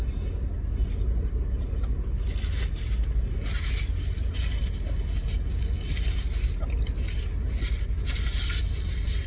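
Steady low rumble inside a parked car's cabin, with short bursts of paper rustling from a burger wrapper and napkin a few times in the second half.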